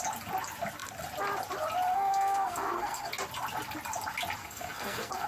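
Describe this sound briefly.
Boris Brown hen sitting in a straw nest box before laying her first egg, giving a few soft, low, wavering calls.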